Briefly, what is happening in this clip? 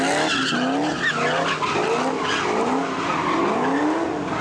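A car doing donuts: its engine revs up and drops back over and over in quick swells while the rear tyres spin and screech on the pavement.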